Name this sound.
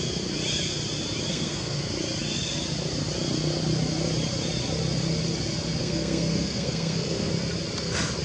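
vehicle engine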